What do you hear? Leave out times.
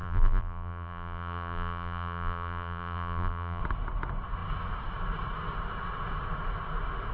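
Wind buffeting the microphone and tyre rumble from a bicycle riding along a country lane, with a few sharp knocks from bumps.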